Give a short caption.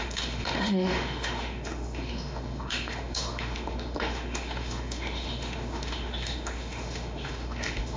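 Close-miked chewing of steak and salad: wet mouth clicks and lip smacks scattered throughout.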